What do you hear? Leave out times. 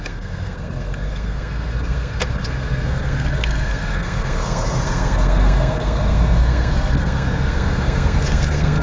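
Car interior noise while driving: a steady low engine and road rumble heard from inside the cabin, with a few light clicks.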